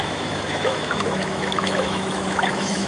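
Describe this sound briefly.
Water lapping and trickling against a small boat's hull.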